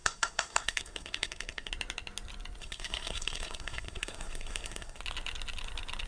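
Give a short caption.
Wooden craft stick stirring acrylic paint and pouring medium in a small cup, a fast, even run of small clicks and scrapes as the stick strikes the cup's sides.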